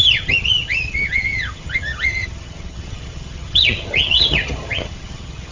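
Chirpy, bird-like whistling in quick rising-and-falling swoops: a run of about a dozen over the first two and a half seconds, then a shorter burst a little after the middle, like a whistled reply heard on the telephone.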